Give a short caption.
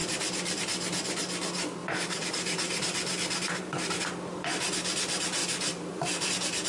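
Wooden block scrubbing a wet emery-powder slurry back and forth along a steel kitchen knife blade, a steady gritty rubbing, abrading away rust and scratches to bring back the whetstone-mark finish.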